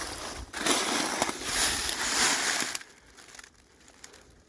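Dry fallen leaves crunching and crackling, as under footsteps, stopping about three seconds in.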